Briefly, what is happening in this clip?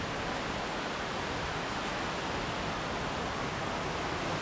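Steady rush of water, an even, unbroken roar that holds level throughout.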